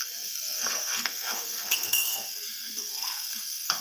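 Metal spoon clinking and scraping against a steel pot as frying vegetables and chicken are stirred, over a steady sizzle of hot oil. A brighter, ringing clink comes about two seconds in.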